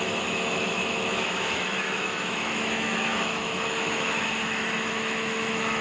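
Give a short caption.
Horizontal log bandsaw machine running steadily: a continuous hum with a steady pitch under a hiss.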